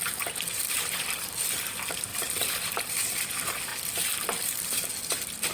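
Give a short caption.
Plastic-gloved hands squeezing and turning raw chicken pieces in a wet marinade in a bowl: irregular wet squelches with the crinkle of the plastic gloves.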